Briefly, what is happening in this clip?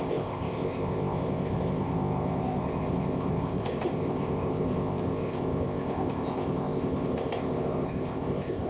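Kanto Railway Joso Line diesel railcar running, heard from inside the car: the engine's steady drone under the rumble of the wheels on the rails. Voices can be heard in the car over it.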